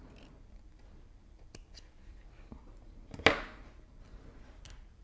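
Small scissors snipping the beading thread once, a sharp click about three and a half seconds in, with a few faint clicks of handling around it.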